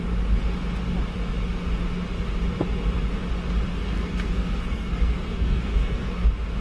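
Boeing 717-200 cabin noise during the landing rollout as it turns off the runway: a continuous low rumble from the gear rolling on the pavement under a steady low hum.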